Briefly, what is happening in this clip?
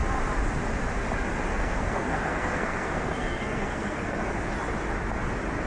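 Steady city street traffic noise: a continuous rush of passing cars with a low rumble underneath.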